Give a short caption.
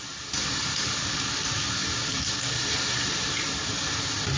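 Chopped tomatoes and onions sizzling in a hot frying pan, a steady hiss.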